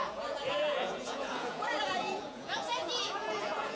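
Several people's voices talking and calling over one another, a jumble of chatter with no clear words.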